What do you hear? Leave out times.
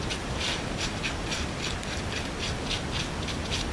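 Boots scraping and sliding over thin snow on pavement during shuffle-dance steps.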